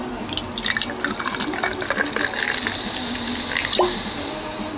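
Carbonated ginger ale poured into a glass, splashing and fizzing, then a single sharp knock about four seconds in.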